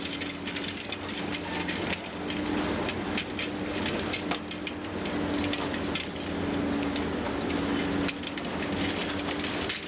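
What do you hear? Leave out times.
Concrete being crushed by a Liebherr 954 high-reach demolition excavator, rubble crumbling and falling in a continuous crackle of small impacts, over the steady hum of the machine's six-cylinder diesel and hydraulics.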